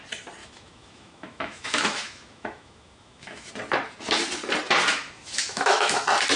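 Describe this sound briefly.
Packaging being torn and peeled open by hand.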